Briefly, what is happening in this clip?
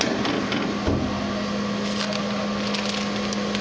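IKA MF 10 micro fine grinder running steadily with a constant hum while it mills a sample, with scattered ticks and crackles from the material being ground.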